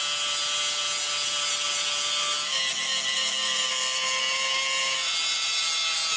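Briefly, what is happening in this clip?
A power tool working metal, a loud steady whine over heavy grinding hiss.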